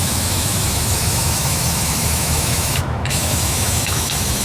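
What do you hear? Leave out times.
Aerosol spray-paint can hissing in long steady bursts, broken by three short pauses, as a coat of orange paint goes onto a clear Lexan RC car body.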